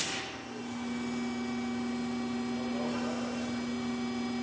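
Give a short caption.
A couple of short knocks.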